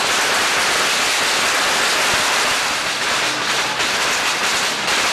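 Fireworks going off: the continuous hissing rush of a ground spark fountain mixed with the crackle of firecrackers, densest in the first few seconds.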